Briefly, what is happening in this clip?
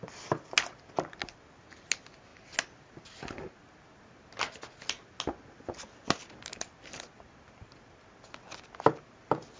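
Hands handling a new iPad mini and its cardboard box and plastic wrapping: a run of small clicks and taps.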